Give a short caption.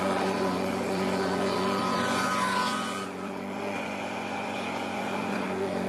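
Lawn mower engine running at a steady speed.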